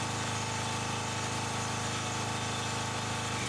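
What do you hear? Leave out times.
Pull-start of a Honda GX240 single-cylinder petrol engine on an open-frame 4 kW generator: a couple of cord pulls.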